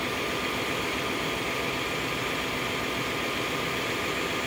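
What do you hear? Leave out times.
Steady machinery drone of a ship's engine room, running engines and pumps making a continuous loud hum with a few steady tones over it.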